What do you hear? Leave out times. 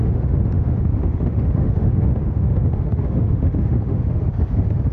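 Wind buffeting the microphone at the open door of a moving Indian Railways express train, over the steady low rumble of the coaches running along the track.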